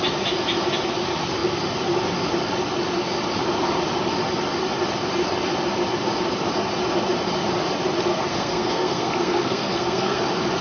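Singing insects: a high, rhythmic chirping that pulses about three to four times a second, over a faint steady low hum. A second, lower insect trill stops about a second in.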